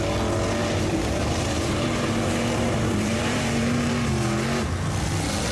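Lifted mud truck's engine revving up and down in pitch as its big paddle-style tires churn through deep mud, over a heavy rush of flung mud and spray.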